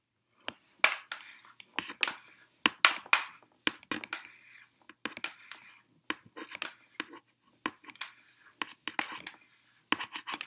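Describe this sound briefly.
Rustling and clicking of hair being combed and pressed with a flat iron: scratchy rustles as the iron clamps and slides down the hair.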